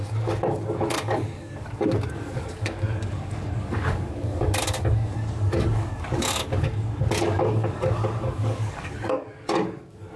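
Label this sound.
wrench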